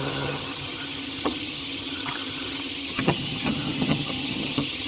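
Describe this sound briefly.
Laserwash touchless car wash heard from inside the car during the pre-soak.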